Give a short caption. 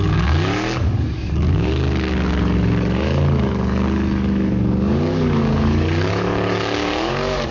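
Formula Offroad unlimited-class buggy's engine revving hard on a steep dirt climb.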